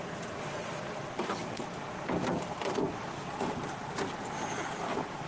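Irregular knocks and clatters, about ten over four seconds and loudest in the middle, from handling the harness around the dragster's aluminium seat and roll cage, over a steady background hiss.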